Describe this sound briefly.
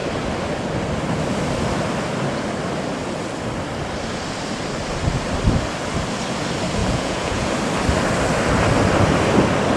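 Surf breaking on a beach, a steady rush with wind buffeting the microphone in low thumps now and then.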